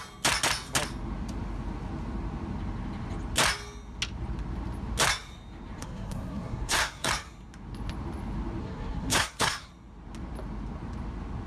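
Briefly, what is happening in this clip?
Caracal CMP-9 9mm submachine gun with a built-in silencer firing semi-automatic: about two dozen single sharp shots at irregular spacing, some in quick pairs.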